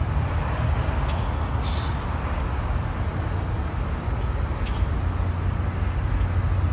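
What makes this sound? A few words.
ambient noise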